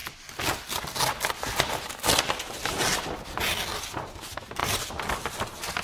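Sheet of brown paper rustling and crinkling as it is handled and torn off a roll, in a dense run of crackles.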